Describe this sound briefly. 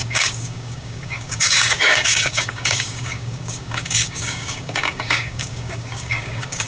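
Sheet of colour paper rustling and crinkling in short, scattered bursts as it is folded and creased flat by hand.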